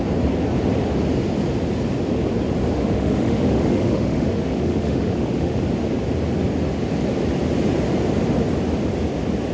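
Small ocean waves washing onto a sandy beach in a steady rush, with wind on the microphone adding a low rumble.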